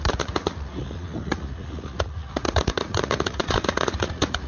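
Aerial fireworks display: many sharp bangs and cracks in quick, irregular succession over a steady low rumble.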